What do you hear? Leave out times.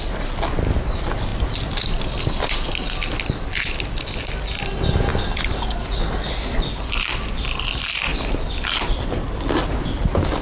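A person chewing a mouthful of papaya salad and raw vegetables close to a clip-on microphone, with irregular crisp crunches.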